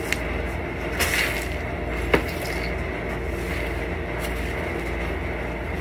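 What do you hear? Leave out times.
Push broom bristles sweeping broken rubble and dust across a concrete floor in a few swishing strokes.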